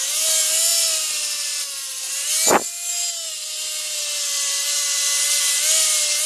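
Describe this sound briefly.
Electric angle grinder with a sanding disc grinding a steel sword blade: a steady motor whine whose pitch wavers as the disc is worked against the metal.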